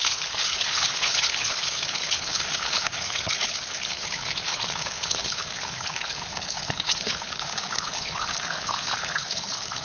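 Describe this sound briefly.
Eggs frying in hot oil in a pan: a steady sizzle full of fine crackles.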